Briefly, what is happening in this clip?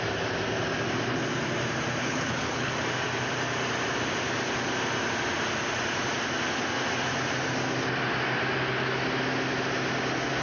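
Loud, steady din of a ship's engine room with its Mitsubishi 1400 hp marine diesel engine running at constant speed, a deep even hum under a dense mechanical roar.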